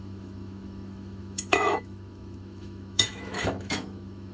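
Metal utensil clinking and clattering against a cooking pot as fried potato slices are laid on the rice: one short clatter a little under two seconds in, then a quick run of several clinks a bit past three seconds in, over a low steady hum.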